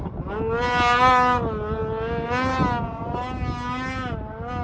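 Snowmobile engine revving hard, its pitch rising and falling as the throttle is worked, loudest about a second in.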